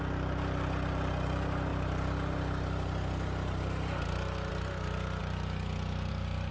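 Kohler SH265 6.5 hp single-cylinder engine running steadily on a pressure washer during its first test run. Its note shifts slightly about four seconds in.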